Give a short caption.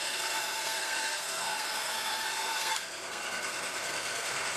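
Woodworking power saws running.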